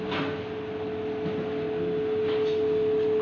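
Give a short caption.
A steady hum on one pitch.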